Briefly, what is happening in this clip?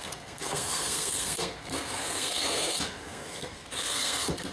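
Felt-tip marker dragged across the paper face of foam board, drawing lines: a faint scratchy rubbing in a series of strokes with short pauses between them.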